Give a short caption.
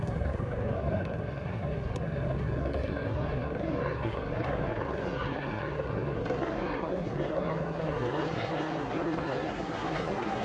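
AH-64 Apache twin-turboshaft helicopter flying low past on its landing approach: steady rotor and turbine noise.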